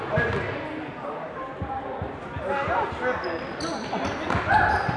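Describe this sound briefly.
Basketball bouncing on a hardwood gym floor in a large echoing hall, with sharp knocks scattered through and the voices of players and spectators.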